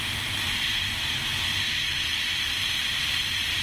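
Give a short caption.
Yamaha GP1200R WaveRunner's two-stroke three-cylinder engine and jet pump running steadily under way, with the hull running through the water. The drone stays even throughout, with no revving up or down.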